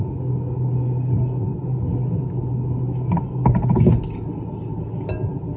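Metal teaspoon scraping and clicking against a tub of whipped butter while scooping out spoonfuls: a quick cluster of small clicks in the middle and a single click near the end, over a steady low hum.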